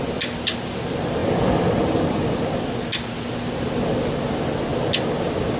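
Noctua NF-A8 chromax 80 mm replacement cooling fan in an Icom IC-7300 transceiver running with a soft, steady whoosh of air. Sharp clicks come through it: two close together about half a second in, one about three seconds in and one near the end.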